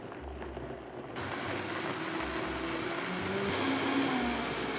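Countertop blender motor running, pureeing boiled tomatoes, onion, garlic and jalapeño with water into a salsa. It speeds up and gets louder about one and a half seconds in, is loudest around four seconds, and starts winding down near the end.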